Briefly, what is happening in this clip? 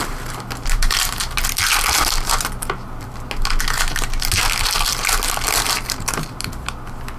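Trading card packs and their plastic wrapping being torn open and crinkled by hand, an irregular crackling with many small clicks and a few louder tearing bursts.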